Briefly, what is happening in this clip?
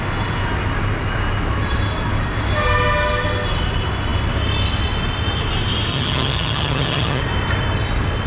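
Busy city street traffic heard from above: a steady mix of engines and tyres with frequent short vehicle horn toots.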